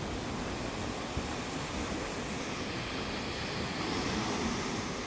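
Strong wind buffeting the microphone over the steady wash of surf breaking on the shore.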